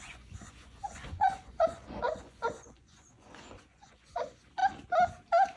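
Boerboel puppies whimpering and yipping in play: short, high-pitched yelps in two quick runs of four or five, with a quieter gap between them.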